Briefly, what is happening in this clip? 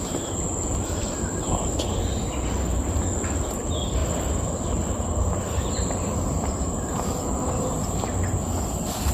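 Insects droning continuously in thick vegetation, one steady high-pitched tone that holds without a break, over a low outdoor background rumble.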